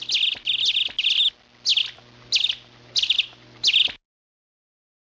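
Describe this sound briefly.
A bird chirping.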